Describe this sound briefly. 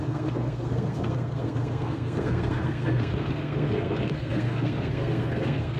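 Kenmore dishwasher running its wash on a cleaning cycle: a steady low hum from the pump motor under water splashing inside the tub.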